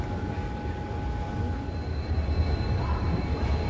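Darbhanga Express passenger train running on the rails just after departure: a steady low rumble with faint, steady high whines. A higher whine joins about halfway through as the rumble grows a little louder.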